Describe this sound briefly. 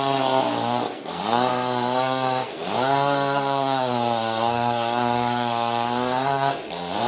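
Two-stroke chainsaw ripping lengthwise through a large log, running loud throughout, its engine pitch rising and falling again and again as the bar is worked through the cut.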